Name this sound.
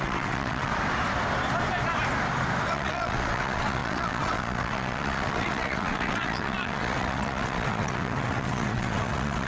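voices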